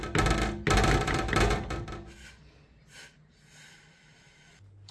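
A serving spoon scraping the inside of a metal pot of turn cornmeal, with the pot ringing, in about three long strokes over the first two seconds before dying away. A low steady hum comes in near the end.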